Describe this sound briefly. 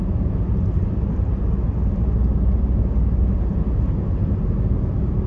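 Car cabin road noise at freeway speed.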